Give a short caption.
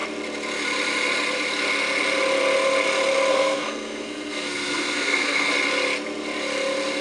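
Wood lathe running with a steady motor hum while a hand-held turning chisel cuts the spinning plum-wood blank, a scraping hiss over the hum.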